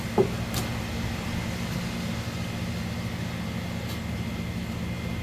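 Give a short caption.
Steady low machine hum.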